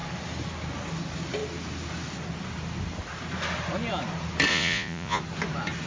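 Cooking pan with a metal utensil scraping and knocking against it once, about two-thirds of the way in, over a steady low hum.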